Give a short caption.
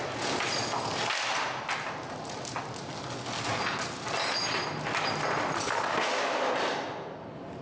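Heavy steel transport chain rattling and clanking as it is pulled through the coil's eye and hooked at the trailer edge, a rapid run of metal clinks and knocks.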